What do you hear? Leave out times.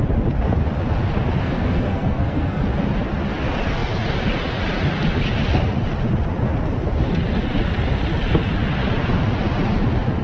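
Steady rush and low rumble of wind buffeting the microphone of a rider on a moving electric unicycle, with no breaks.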